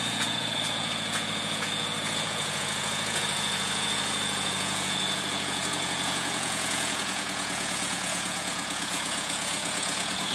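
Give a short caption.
Farm tractor's diesel engine running steadily as it pulls a disc harrow across the field.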